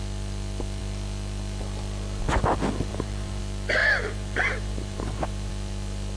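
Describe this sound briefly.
Steady low electrical hum on the audio track.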